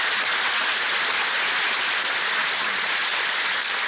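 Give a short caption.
Studio audience applause on an old radio recording, starting abruptly and holding steady throughout.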